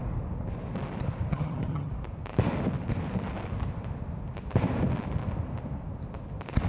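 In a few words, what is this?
fireworks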